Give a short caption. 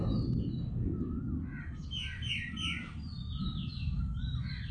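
Several small birds chirping and twittering, short quick calls repeating throughout, over a low steady rumble.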